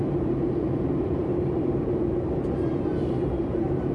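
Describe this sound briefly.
Steady drone of a Boeing 737 MAX 8 in flight heard inside the cabin: airflow and CFM LEAP-1B engine noise, even and unchanging, with a low steady hum.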